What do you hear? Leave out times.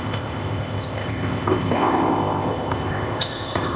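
Tennis rally on an indoor hard court.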